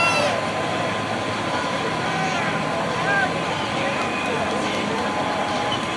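Indistinct voices with a few short, high-pitched calls, over a steady mechanical hum with a constant whine.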